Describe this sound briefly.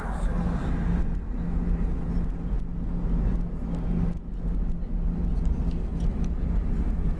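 A car in motion heard from inside, with steady road and engine noise and a low drone.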